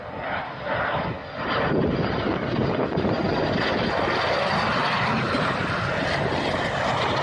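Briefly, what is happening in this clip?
Military jet engine noise.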